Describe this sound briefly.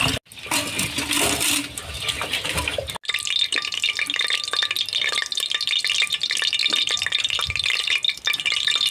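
Water running and splashing as a steady hiss.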